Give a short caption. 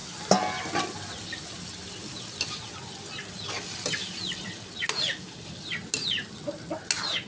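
Cooked mung beans poured into a hot wok of sautéed tomato, garlic and onion, sizzling.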